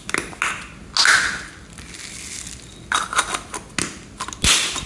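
Thin clear plastic cup crinkling and clicking in a series of sharp crackles as fingers squeeze and flex it to shake foam beads out. The loudest snaps come about a second in and near the end.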